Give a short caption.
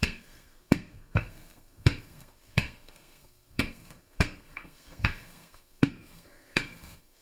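Wooden rolling pin rolling out pie-crust dough on a floured countertop.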